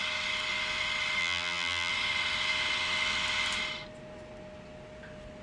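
12 V, 20 RPM DC gear motor of a fishing-line tester running steadily with a whine, unloaded now that the line has broken, then stopping about three and a half seconds in.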